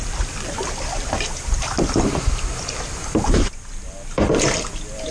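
Wooden canoe paddle stroking through shallow creek water beside a kayak, with three sharper splashing strokes about a second apart in the second half. Wind rumbles on the camera microphone.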